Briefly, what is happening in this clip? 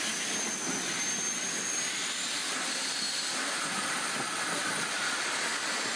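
Boeing 747-400ERF upper deck escape slide deploying: a few sharp knocks as the hatch and slide pack release.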